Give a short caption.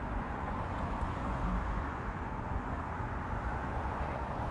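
Steady outdoor city ambience: a constant hum and hiss of traffic, with no single event standing out.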